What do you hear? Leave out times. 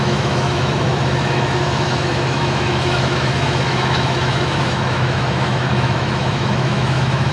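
Loaded coal hopper cars rolling past with steady wheel-and-rail noise, under a steady diesel locomotive drone.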